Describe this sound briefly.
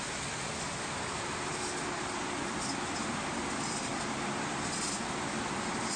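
Candy-making machinery running with a steady mechanical din.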